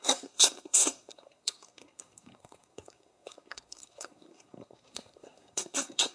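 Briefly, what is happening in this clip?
A person chewing food close to a clip-on microphone, with many short crunches and clicks scattered through the chewing.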